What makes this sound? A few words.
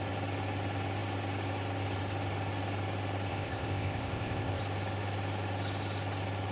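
lathe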